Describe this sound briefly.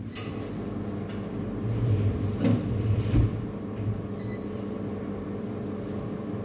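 Coffee bar work sounds.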